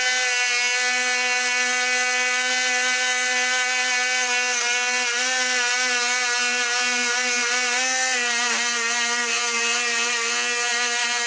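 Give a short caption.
Small handheld rotary tool spinning a wire brush against the wheels of a Lionel 1065 locomotive's motor truck, cleaning off grime.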